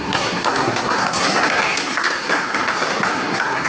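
Audience clapping in a hall: many separate, irregular hand claps rather than a dense roar of applause.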